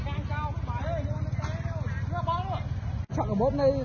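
People talking on a street over the steady, low rumble of an idling motor vehicle engine. The sound drops out for an instant about three seconds in.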